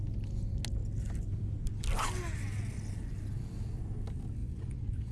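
A cast with a baitcasting rod and reel: a swish of the rod about one and a half seconds in, then the reel's spool spinning with a falling whine as the line pays out. A steady low hum runs underneath.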